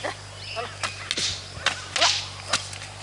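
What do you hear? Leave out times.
Sharp smacks of a stick or switch used to drive a plough-ox team.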